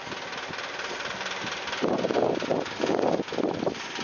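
Wind buffeting the camera's microphone while riding, a quieter rush at first, then louder, uneven low rumbling gusts from about halfway through.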